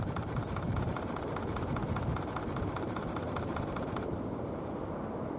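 Low, steady rumble of a distant Airbus A320 jet rolling out on the runway after landing. Over it, a regular ticking about five times a second stops about four seconds in.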